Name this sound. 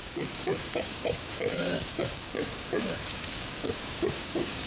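wild boar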